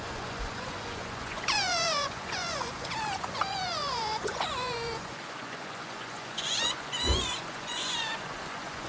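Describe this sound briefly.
Otters calling with a series of high-pitched squeaks and short falling chirps.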